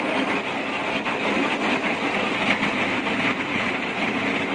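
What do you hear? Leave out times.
Micro-trenching machine running and cutting a narrow slot in wet road pavement: a steady, unbroken grinding of the cutting wheel over its engine.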